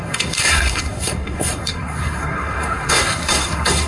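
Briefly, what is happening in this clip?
Handling of granular bonsai substrate: intermittent gritty clicks, rustles and a few sharp knocks.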